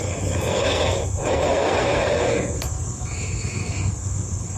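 Two heavy breaths close to the microphone, each about a second long, in the first two and a half seconds.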